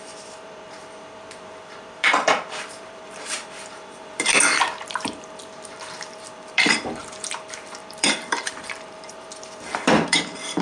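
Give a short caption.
Metal spoon knocking and scraping against a bowl while stirring raw chicken with spices and pastes.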